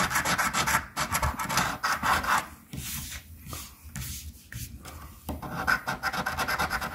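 Coin scratching the coating off a lottery scratch-off ticket in quick back-and-forth strokes. There is a quieter pause in the middle.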